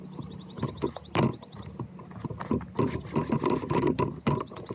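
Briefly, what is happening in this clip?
A flat shoelace being pulled out through the eyelets of a canvas sneaker: several short rasping pulls, mixed with clicks and knocks as the shoe is handled.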